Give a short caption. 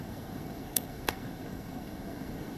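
Computer mouse clicking.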